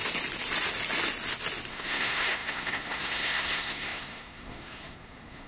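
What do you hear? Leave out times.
Plastic bag crinkling as white sugar pours from it into a large aluminium pot of hot water.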